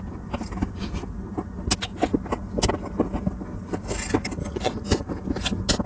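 Irregular small clicks and taps of a desoldering pump's plastic tip and a soldering iron working over the solder joints of a TV modulator board in its tinned-steel can, with a brief hiss near the middle. The solder running all around the board is being cleared to free it from the can.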